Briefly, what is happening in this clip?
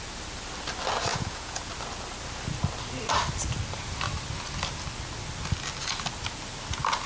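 Clicks and knocks of a Pokémon card tin being handled: the metal tin and its clear plastic insert tapped and shifted by hand.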